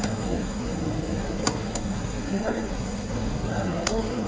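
Computer mouse clicking a few times, sharp and faint, over a low room hum, with faint distant voices of people talking outside the room.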